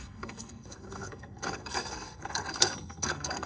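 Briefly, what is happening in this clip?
The aluminium leg joints of a KingCamp bamboo folding camping table being worked to change its height: a run of metal clicks and rattles as the leg locks are moved.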